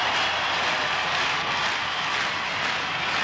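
A steady rushing noise, like wind or static, with no tone or beat, that cuts off suddenly near the end.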